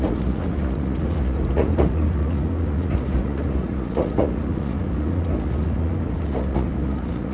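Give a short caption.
Electric limited-express train running, heard from the cab: a steady low hum and rumble with irregular knocks and clicks from the wheels on the track.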